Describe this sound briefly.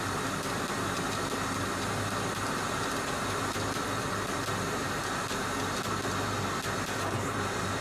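TIG welding arc burning steadily on a metal plate, a constant hum and hiss with many small ticks.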